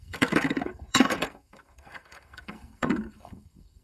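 Small garden hand tools, a metal trowel among them, dropped and set into a plastic bucket, knocking and scraping against its sides. There are two loud clatters in the first second and a half, then a few smaller knocks.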